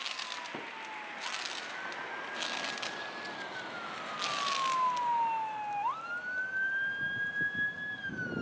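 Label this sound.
fire engine siren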